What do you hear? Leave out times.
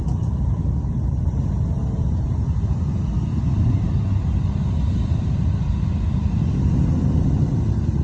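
A large pack of motorcycles riding past in procession: a continuous, loud rumble of many engines.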